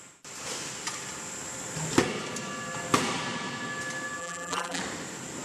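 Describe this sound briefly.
Heavy forging hammer striking hot steel: irregular sharp blows that ring on.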